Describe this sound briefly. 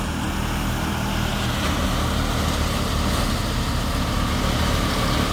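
An Eicher tractor's diesel engine running steadily, driving an Amar four-fan paddy thresher whose drum and fans add a broad whirring hiss as paddy is fed through.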